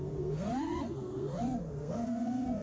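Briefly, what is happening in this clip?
Brushless motors and propellers of a 5-inch FPV quadcopter, heard from on board.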